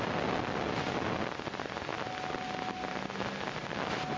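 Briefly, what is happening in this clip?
Steady road traffic noise mixed with wind on the microphone.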